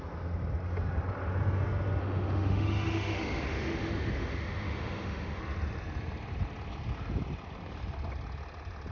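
Mercedes-Benz X 350d's V6 diesel working under load as the pickup digs its tyres into snow on a climb, with the traction control reining in the wheelspin. The engine note swells about a second in, then eases off over the last few seconds.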